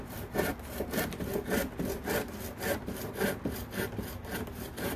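Hand crosscut saw cutting across a 2x4, steady back-and-forth strokes of the teeth rasping through the wood, about two strokes a second, with the cut just started from its notch.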